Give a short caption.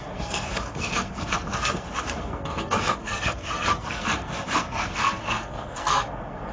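Flat metal spatula scraping and tapping on a saj, a domed iron griddle, as flatbread is turned on it over a wood fire.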